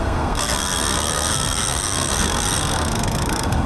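Steady open-air background noise aboard an anchored fishing boat on a lake, heaviest in the low end. A thin, high-pitched buzzing whine sits over it from about half a second in until shortly before the end.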